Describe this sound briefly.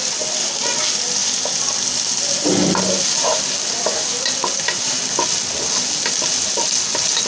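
Sliced onions sizzling in a little hot oil in a non-stick pot while a wooden spatula stirs them, scraping and tapping against the pot.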